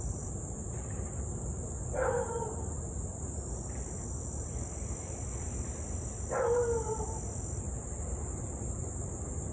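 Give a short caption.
A husky barking.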